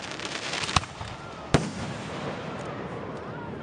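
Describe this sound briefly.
Aerial fireworks shells bursting.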